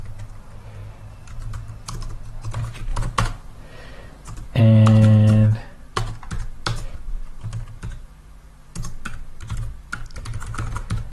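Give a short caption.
Computer keyboard typing in irregular runs of keystrokes as code is entered.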